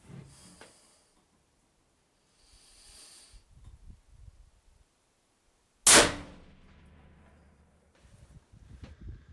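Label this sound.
rifle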